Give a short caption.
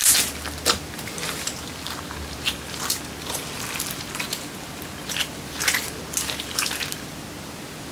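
Hands squeezing, stretching and folding a glossy glitter slime: irregular wet clicks and crackles.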